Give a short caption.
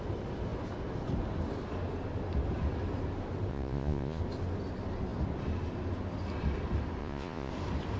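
City street ambience on a wet street.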